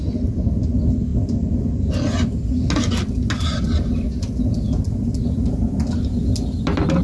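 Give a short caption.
Scattered knocks and taps of a kitchen knife on a bamboo cutting board and a ceramic bowl, over a steady low background rumble.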